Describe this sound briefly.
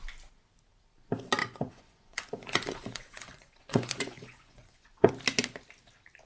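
Water splashing and dripping in a bowl, with dishes clinking, in a string of short, separate handling sounds with pauses between them.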